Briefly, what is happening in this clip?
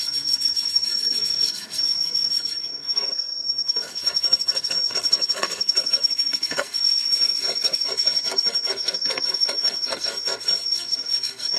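Hand fretsaw cutting through a wooden board, a continuous rapid rasping of many short saw strokes.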